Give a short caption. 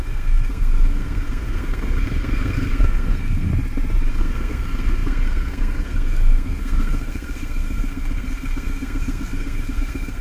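Honda CRF250L's single-cylinder four-stroke engine running as the bike is ridden over a rough dirt trail, its pitch rising and falling with the throttle a few times, with occasional short knocks.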